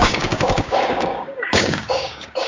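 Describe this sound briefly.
Gunfire.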